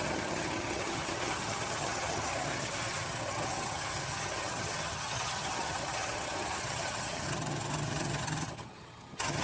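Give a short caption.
Engine-driven powered rescue equipment running.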